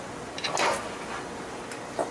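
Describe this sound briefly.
A few scattered light clicks and taps from handling a small circuit board and its components clamped in a bench vise.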